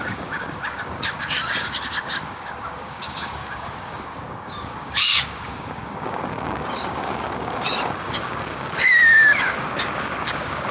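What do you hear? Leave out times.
Gulls crying around a moving ferry.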